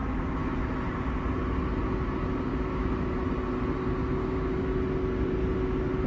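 Steady hum of an idling patrol car, with a low, even drone that holds constant. A single short thump sounds about six seconds in.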